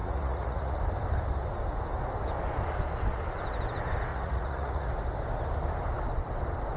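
Open-air ambience: a steady low rumble with a hiss. Runs of rapid high chirps, each about a second long, come back every two to three seconds.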